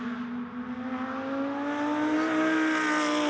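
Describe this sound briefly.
Audi R8 LMS GT2's 5.2-litre V10 racing engine at high revs under full acceleration, its pitch climbing steadily as it pulls through a gear. It grows louder as the car approaches.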